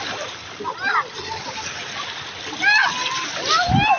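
Shallow sea water splashing and sloshing around children wading and playing. Two brief high-pitched children's calls come about a second in and again about three seconds in.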